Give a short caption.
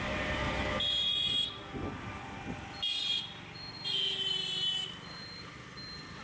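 Road traffic noise with vehicle horns tooting.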